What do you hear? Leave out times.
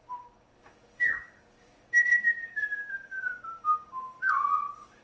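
A person whistling a wandering tune in short notes, now rising, now falling.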